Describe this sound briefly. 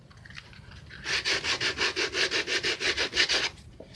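Plywood piston pattern rubbed by hand back and forth on sandpaper, being sanded smooth and flat.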